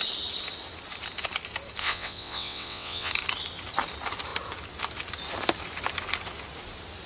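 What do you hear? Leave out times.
Siberian chipmunk gnawing at a Siberian pine cone, a run of small irregular crackling clicks as it picks out the pine nuts. Faint high bird chirps sound in the background.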